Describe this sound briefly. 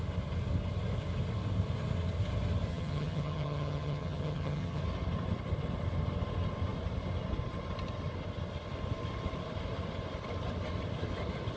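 Heavy snow-clearing machine's diesel engine running steadily.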